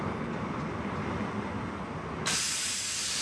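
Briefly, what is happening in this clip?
A Budapest HÉV MIXA-series suburban electric train runs along the platform with a steady rumble of wheels on rail.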